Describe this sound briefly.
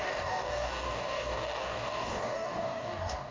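Handheld hair dryer blowing steadily, drying the gel that holds a wig's lace along the hairline.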